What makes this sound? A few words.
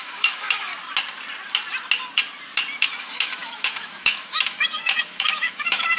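spoon on pot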